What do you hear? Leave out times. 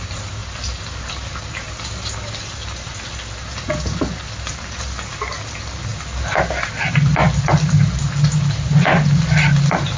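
Chef's knife slicing a peeled potato on a plastic chopping board.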